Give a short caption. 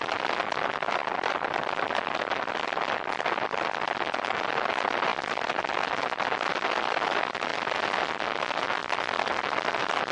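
Wind noise on the onboard microphone of a Can-Am Ryker riding at road speed: a steady, crackling rush that holds even throughout.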